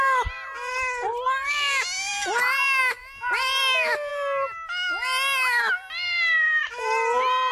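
Domestic cats meowing loudly, one drawn-out call after another with hardly a break, some overlapping. Each call rises and falls in pitch.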